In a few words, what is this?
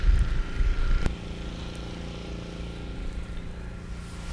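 wind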